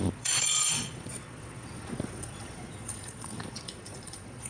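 A steel spoon clatters briefly, set down on a stone countertop, about half a second in. Faint small clicks and soft handling sounds follow as curd-water is poured from a plastic bowl onto flour dough.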